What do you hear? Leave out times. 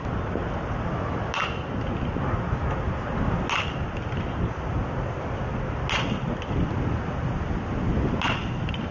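Baseball bat striking pitched balls in batting practice.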